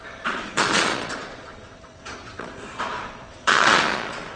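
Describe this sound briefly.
A series of irregular knocks and thuds, each with a short echoing tail.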